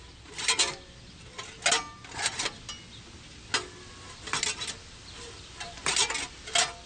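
Irregular metallic clanks and clinks, some ringing briefly, as a ratchet slowly turns a Ford 460 big-block V8 over by hand with its spark plugs out. The ratchet knocks against the power steering pulley and the flex fan's blades clink as the engine turns.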